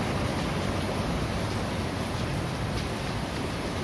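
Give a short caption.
Steady heavy rain falling on a corrugated roof and the surroundings, an even, dense hiss.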